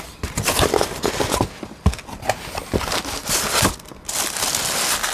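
Cardboard box and plastic packaging being opened and handled: irregular tearing, rustling and crinkling with scattered sharp clicks.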